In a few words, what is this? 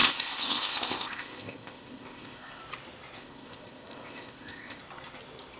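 water tap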